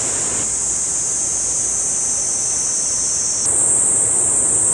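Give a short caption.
Night insects chirring in a steady, high-pitched drone over a faint outdoor hush.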